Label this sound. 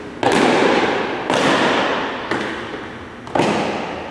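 boot stamps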